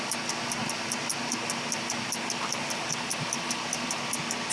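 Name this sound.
pocket watch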